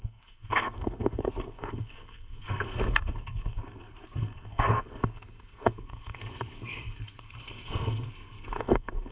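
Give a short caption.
Water splashing and sloshing against a small wooden outrigger boat as a fishing net is hauled in over the side, in irregular splashes and knocks over a steady low rumble.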